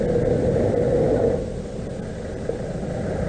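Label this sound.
vehicle engine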